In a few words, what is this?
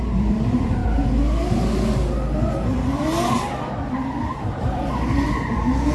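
drift car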